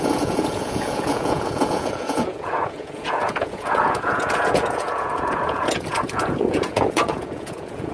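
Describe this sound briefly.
People talking over the steady running of a fishing boat's engine, with scattered knocks and clicks from work on deck.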